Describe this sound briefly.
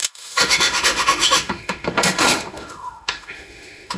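Rubbing and scraping on an aluminium engine sump, with scattered knocks and clicks of handling, in stretches that stop and start.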